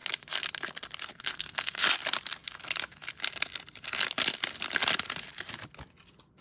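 Plastic wrapper of a Panini Mosaic cello trading-card pack crinkling and tearing as it is ripped open and handled by hand: dense irregular crackling that dies down about a second before the end.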